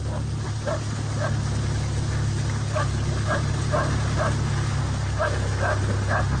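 A dog barking in short, repeated yaps, unevenly spaced, over a steady low hum that stops shortly before the end.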